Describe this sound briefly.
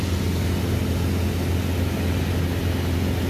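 Single-engine Cessna's piston engine and propeller droning steadily in cruise, heard from inside the cabin.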